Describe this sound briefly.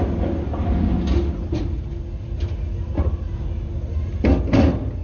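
Bowling ball rolling down a wooden lane with a steady low rumble.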